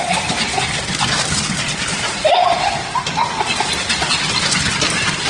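Pug puppy and kitten scampering on a tile floor: light paw clicks and scuffles, with one short high cry about two and a half seconds in.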